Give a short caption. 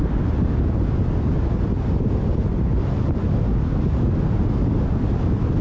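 Steady wind rumble on the microphone of a GoPro mounted on a moving Kia Cerato, mixed with the car's road noise while driving at speed.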